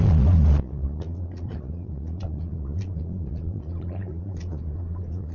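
A boat's motor running under way, with rushing water, cuts off abruptly under a second in. Then scattered light clicks and taps come from burley being mixed and bait cut by hand on the boat, over a low steady hum.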